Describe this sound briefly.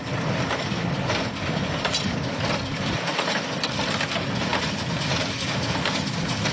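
New Holland small square baler running: a steady rhythmic clatter of the baler's mechanism with hay crunching as it is picked up and packed, over the steady hum of the tractor that pulls it.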